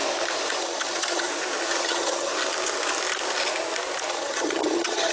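About a dozen light, irregularly spaced clicks and taps of a Honda CBR600RR's plastic tank cover being pressed down and clipped into place by hand.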